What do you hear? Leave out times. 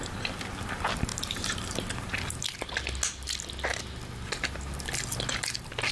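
Close-miked biting and chewing of a barbecue-sauced chicken drumstick, with many short clicks and smacks of the mouth and sticky meat.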